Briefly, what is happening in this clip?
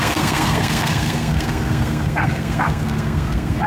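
Dogs splashing as they swim off through river water.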